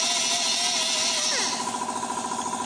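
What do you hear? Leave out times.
Electric grinder whining as it grinds down a plastic weld on a motorcycle side cover; its pitch rises and dips as it is pressed into the plastic and eased off. It runs in spells.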